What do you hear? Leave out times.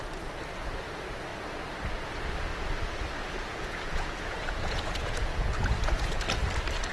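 Wind buffeting the microphone as a steady low rumble over an even outdoor rush.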